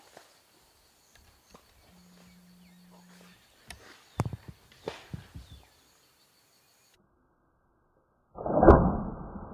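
Scattered light clicks and knocks of bow gear being handled. Then, near the end, a bow shot at a wild hog: one sudden loud thump that dies away over about a second.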